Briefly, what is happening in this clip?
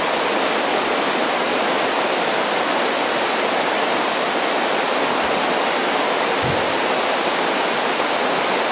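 Night jungle ambience.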